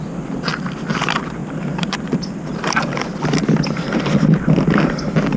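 Irregular small plastic clicks and scrapes as a wiring connector is plugged into a new cruise control switch and the switch is handled into place in the steering wheel.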